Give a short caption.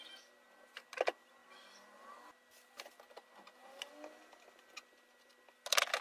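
Scattered clicks and knocks of a screwdriver and metal parts on an electric planer being reassembled by hand.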